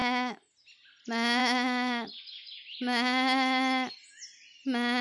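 A goat bleating four times in a row. Each bleat lasts about a second, with a slightly wavering pitch.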